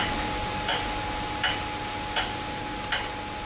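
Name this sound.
pendulum clock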